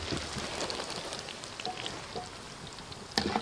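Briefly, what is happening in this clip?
Tofu deep-frying in a wok of hot oil, a steady sizzle with fine crackling.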